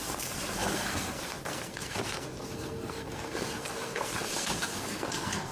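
Rustling and scattered small knocks as a bag is pulled out of an aircraft overhead luggage bin, with sharper knocks about two and four and a half seconds in.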